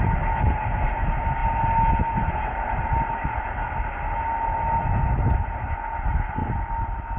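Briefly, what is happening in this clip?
DR1A diesel multiple unit running away into the distance: a steady drone with a constant high tone, over a low uneven rumble.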